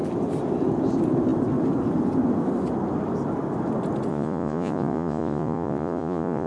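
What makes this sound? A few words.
jet aircraft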